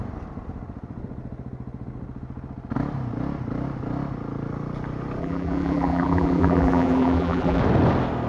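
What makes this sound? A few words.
motorcycle engine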